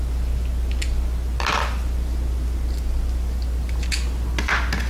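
A few short sharp clicks and taps of small steel screws being pulled from the BB-filled, 3D-printed weight shell and set down in a cardboard tray, the loudest about one and a half seconds in, over a steady low hum.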